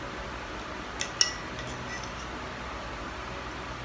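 Small metallic clicks as a key turns a tiny screw into a metal lightsaber shroud: two sharp clicks close together a little over a second in, and a faint one near the end.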